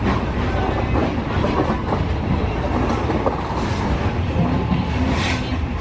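Inside a moving passenger train carriage: a steady low rumble of the wheels running on the track, with scattered short clicks over it.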